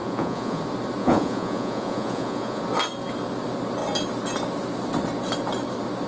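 Cast iron exhaust manifold being unwrapped from a welding blanket and handled on a steel welding table: a few sharp metal knocks and clinks, the loudest about a second in and another around three seconds in, with lighter ticks after, over a steady background hum.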